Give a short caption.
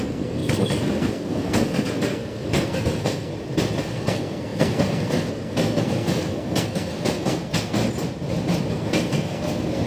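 Janshatabdi Express passenger train running at speed, heard from beside the coach: a steady rumble with a constant run of clickety-clack from the wheels over rail joints as it crosses a steel truss bridge.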